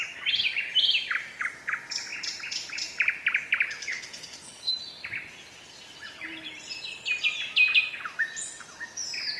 An evening concert of birds on the river Bug. Recorded with Roland R-26.